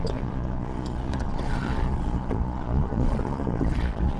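Wind buffeting the microphone aboard a small fishing boat, a steady low rumble with a few light clicks and knocks scattered through it.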